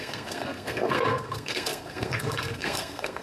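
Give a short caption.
Kitchen handling sounds.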